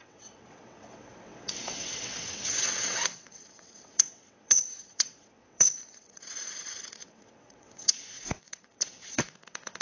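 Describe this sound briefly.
High-voltage sparks from a flyback transformer driven by a 48-volt ZVS driver: irregular sharp snaps and crackles as arcs jump.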